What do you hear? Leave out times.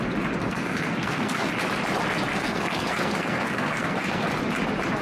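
Audience applause.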